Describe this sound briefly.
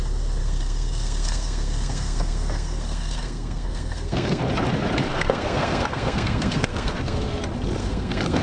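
4x4 vehicle driving slowly along a rough forest trail: a steady low engine and drivetrain rumble with wind noise on the microphone.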